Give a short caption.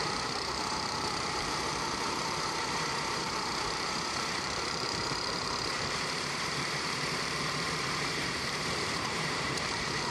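Onboard sound of a rental go-kart's Honda 270 cc four-stroke engine running hard during a race, its pitch rising and falling with the throttle through the corners.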